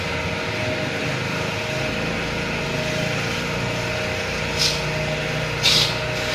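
Steady mechanical hum of a running motor, with a few short hissing bursts about four and a half and five and a half seconds in.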